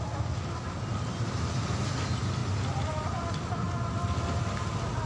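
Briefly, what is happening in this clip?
Motorbikes and motorbike-drawn tuk-tuks moving slowly in a crowd, their small engines running steadily together. Faint held tones or voices sound over the rumble.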